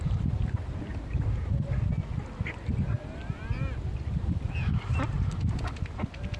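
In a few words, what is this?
duck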